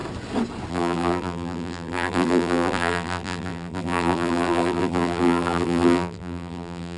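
Water from a garden hose spray nozzle hitting the cut-down plastic IBC tote halves as they are rinsed out, a loud splashing hiss that swells and fades as the spray is moved around. It drops to a much lower level about six seconds in.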